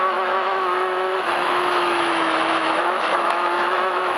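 Off-road desert race car's engine running at a steady speed over a constant rush of road noise. Its pitch dips slightly about one and a half seconds in and picks back up about three seconds in.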